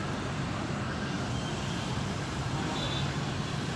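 Engine of a large coach bus running at low speed as it turns, a steady low drone.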